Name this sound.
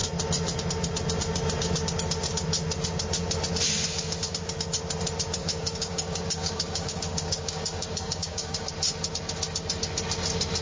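diesel locomotive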